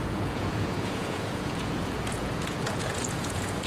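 Potting soil crumbled by hand and dropped into a plastic bottle, heard as a few faint scattered ticks over a steady outdoor hiss.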